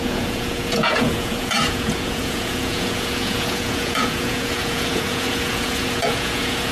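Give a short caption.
A metal spatula scraping and clacking against a frying pan in short, irregular strokes as shrimp are stirred, over a gentle sizzle of the shrimp frying in sauce on medium-low heat. A steady low hum runs underneath.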